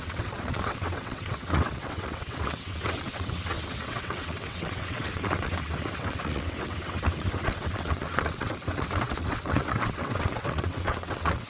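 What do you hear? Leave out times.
Long-tail boat under way: the steady drone of its engine under heavy wind buffeting on the microphone and the rush of water past the hull.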